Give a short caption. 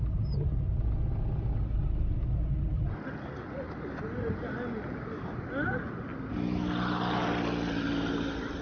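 Steady low rumble of a car's engine and tyres heard from inside a moving taxi, through several cuts.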